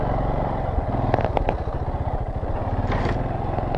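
Dirt bike engine running steadily at low trail speed, with a few sharp knocks about one and a half seconds in and a brief noisy swish a little after three seconds.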